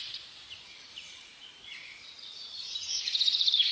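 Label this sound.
songbird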